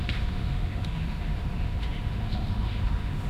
空軍廿二村, Hsinchu City - sound of the ambulance
Under the tree, Birds sound, The sound of the ambulance, Playing baseball, Here was the home area of soldiers from China, Binaural recordings, Sony PCM D100+ Soundman OKM II